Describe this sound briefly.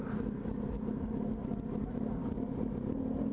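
Motorcycle engine running steadily at low revs as the bike rolls slowly, with no big revs.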